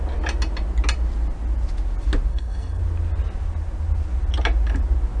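Scattered light metallic clicks from a pump hose's brass fitting being handled and tightened on a brake caliper's bleed nipple, over a steady low hum.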